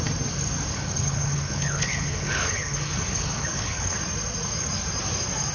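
Outdoor ambience dominated by a steady high-pitched insect drone, with a few short chirps around two to three seconds in.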